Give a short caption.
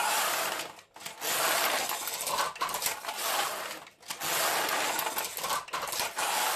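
Passap Duomatic 80 knitting machine's lock being pushed back and forth across the needle beds, a rattling slide of the needles on each pass.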